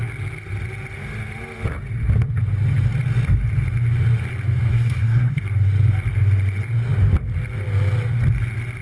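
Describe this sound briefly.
A demolition derby car's engine runs loud through short open exhaust pipes poking up through the hood, and its pitch rises and falls as it revs. A few sharp knocks stand out over the engine now and then.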